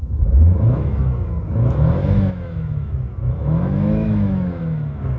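BMW petrol engine revved in Park, blipped up and back down three times, its pitch rising and falling with each blip.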